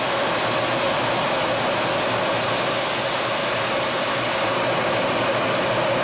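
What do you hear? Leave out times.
Steady rush of airflow and jet engine noise inside an IAI Kfir fighter's cockpit in flight, even and unbroken throughout.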